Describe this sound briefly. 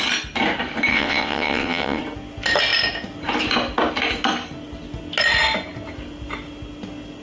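Ice cubes dropped into a tall drinking glass, several sharp clinks of ice on glass.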